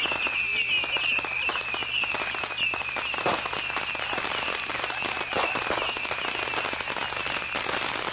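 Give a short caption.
Fireworks going off in a dense, continuous run: rapid firecracker pops and crackle throughout.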